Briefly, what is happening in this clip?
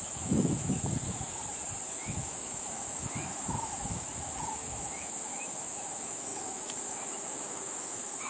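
Steady high-pitched insect chorus, one unbroken buzz.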